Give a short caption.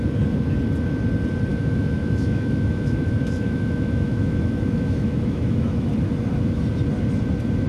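Steady cabin noise inside a Boeing 737-700 descending to land with flaps extended: a heavy low rumble of CFM56 turbofan engines and airflow, with a steady mid-pitched hum and a higher whine held throughout.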